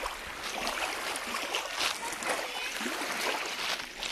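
Small lake waves lapping and splashing at a pebbly shoreline in irregular little splashes.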